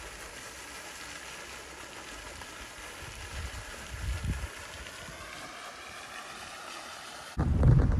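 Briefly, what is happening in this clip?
Car driving along a road, heard from inside the cabin.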